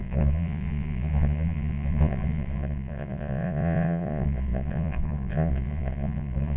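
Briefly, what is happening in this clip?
Off-road vehicle's engine running at low speed, heard through a hood-mounted camera, as it crawls over rocks, with knocks and rattles from the rough ground.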